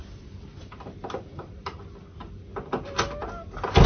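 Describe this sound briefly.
A run of light clicks and knocks.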